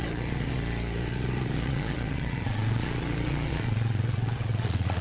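Motorcycle engine running steadily, its pitch rising and falling a little as it is ridden along a rocky dirt trail.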